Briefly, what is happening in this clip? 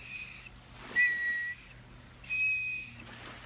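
A life jacket's plastic safety whistle blown in five short blasts, each a steady high-pitched tone.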